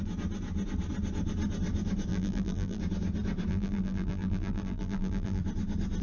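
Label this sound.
file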